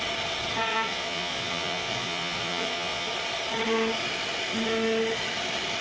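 CNC router spindle cutting a carved pattern into solid wood: a steady, loud cutting noise, with short low tones of one pitch breaking in a few times.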